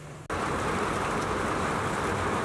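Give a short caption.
Steady rain falling on leaves and plants, a continuous even hiss with a faint low hum underneath.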